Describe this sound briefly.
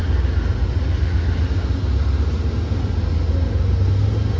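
Amtrak passenger train rolling slowly past while its P42 diesel locomotive shoves it: a steady low rumble with a faint steady hum.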